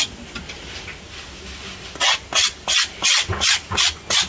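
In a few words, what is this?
knife scraping bark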